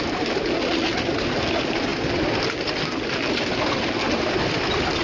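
A crowded loft of domestic pigeons (rock doves) cooing all at once in a dense, steady chorus, with a few short sharp wing flaps near the start and about two and a half seconds in.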